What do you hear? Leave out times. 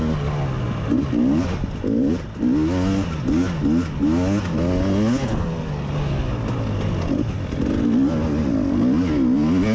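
Engine of an off-road racing machine revving up and down over and over as the rider works the throttle and shifts through rough terrain.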